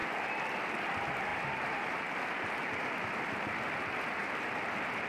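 Concert hall audience applauding, a dense, steady clapping that holds throughout.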